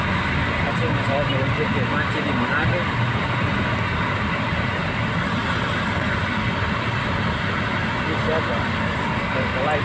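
Steady engine and road noise heard inside a moving car's cabin, a low, even rumble.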